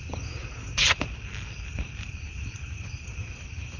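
Crickets chirping steadily at dusk, faint, over a low rumble, with one short burst of noise about a second in.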